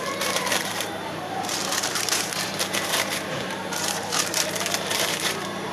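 Crisp packets crinkling and rustling in irregular crackles as they are pushed into a vending machine's spiral coils, over a low steady hum.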